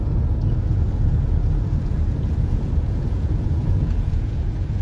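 Steady low rumble of a car driving on a rain-soaked road, heard inside the cabin: tyre and engine noise.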